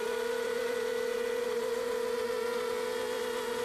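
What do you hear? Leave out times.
Brushless motors of an FPV racing quadcopter whining at a steady high pitch, recorded by the camera on board.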